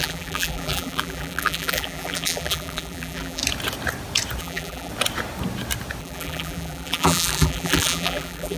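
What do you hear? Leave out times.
Thin plastic bag crinkling and crackling faintly as it is handled and clamped in a handheld heat sealer.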